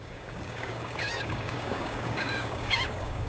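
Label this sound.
gull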